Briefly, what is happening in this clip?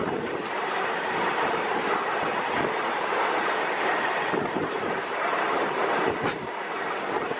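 Goods train of covered wagons rolling past close by at speed: a steady loud rush of wheel-on-rail noise with repeated clacks as the wheels run over the rail joints.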